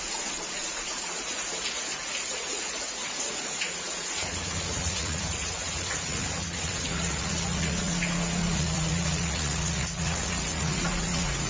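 Heavy rain pouring steadily onto floodwater and the ground, a dense continuous hiss. About four seconds in, a motorcycle engine starts running, a steady low hum under the rain.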